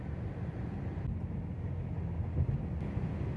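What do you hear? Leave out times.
Steady road and engine noise inside a car's cabin at highway speed: a constant low rumble with an even hiss above it.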